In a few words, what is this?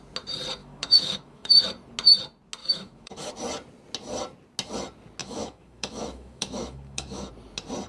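hand file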